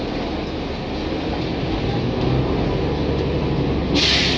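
NABI 416 transit bus running with a steady low rumble, heard from inside the passenger cabin. A short hiss of released compressed air from the bus's air system comes a little over three and a half seconds in.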